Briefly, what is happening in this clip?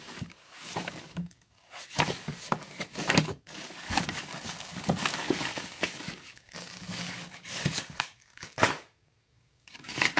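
A stack of comic books being handled and shuffled through, paper covers and a plastic bag rustling and crinkling in irregular bursts.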